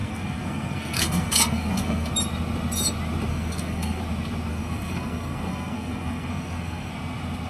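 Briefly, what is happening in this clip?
Diesel engine of a Hyundai 215 crawler excavator running steadily while the boom and bucket work.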